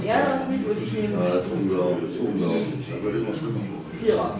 zur nordstadt, schützenstr. 100, 42281 wuppertal
Wuppertal, Germany, 17 February 2011